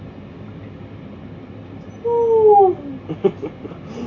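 A husky's "awoo": one slightly falling, drawn-out call about two seconds in, followed by a few short vocal sounds.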